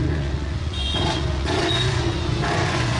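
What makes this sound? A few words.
motorcycle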